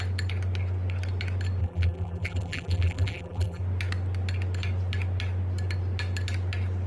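Metal spoon stirring a thick mayonnaise sauce in a glass bowl, clinking and scraping against the glass several times a second, over a steady low hum.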